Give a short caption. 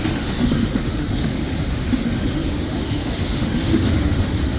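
A train running along the rails: a steady low rumble of wheels on track.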